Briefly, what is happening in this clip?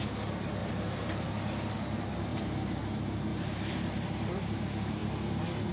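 Engine-driven paddy thresher running steadily at an even pitch while threshed rice grain pours from its chute into a metal basin.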